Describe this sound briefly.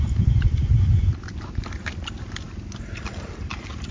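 Small clicks and scrapes of a metal spoon scooping food out of a leaf wrapping while people eat.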